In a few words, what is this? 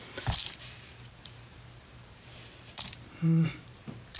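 fountain pen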